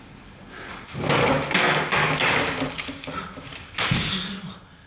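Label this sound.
breathing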